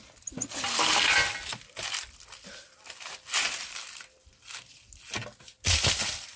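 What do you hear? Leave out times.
A small hand pick striking the rock of a cave overhang: a series of irregular sharp metal-on-stone clinks, some with a short ring.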